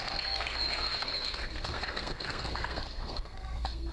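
Audience applauding, with voices mixed in and a steady high tone over the first second and a half.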